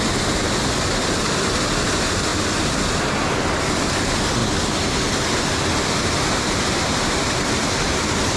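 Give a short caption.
Small waterfalls pouring over rock ledges into a creek pool: a steady, even rush of falling water.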